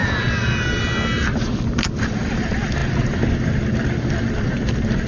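Shimano SLX baitcasting reel's spool whining as a cast pays out line, the whine sliding down in pitch over about two seconds as the spool slows, then a single sharp click about two seconds in, under a steady low hum.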